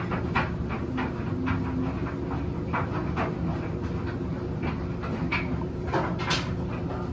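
Front-loading washing machine tumbling a load of laundry: a steady low drum-and-motor hum with short, irregular swishes as the wet clothes fall in the drum, several a second.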